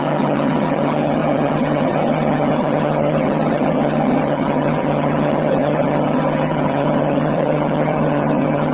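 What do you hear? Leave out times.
JCB 3DX backhoe loader's diesel engine running at a steady speed close by, with a couple of brief knocks.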